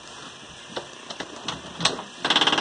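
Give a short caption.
Four quick knocks on a wooden interior door.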